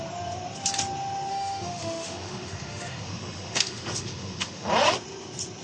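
Steady hum of an airliner cabin on the ground, with scattered clicks and knocks of luggage and overhead bins as passengers stow bags. A brief louder burst of noise about five seconds in.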